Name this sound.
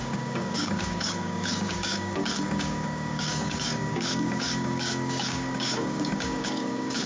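hammer on anvil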